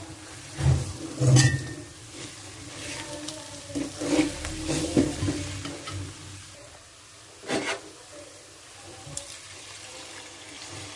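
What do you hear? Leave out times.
Steel spoon clinking, knocking and scraping in an aluminium cooking pot as spice powders and onion paste are stirred together with liquid, with some sloshing and a few heavier knocks of the pot.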